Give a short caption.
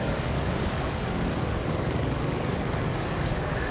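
Boeing 737 jet engines at takeoff thrust on the takeoff roll, a steady loud rush with a low drone.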